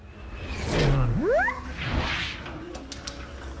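Whooshing rushes of a handheld phone being moved about, with a short sound about a second in that glides sharply upward in pitch.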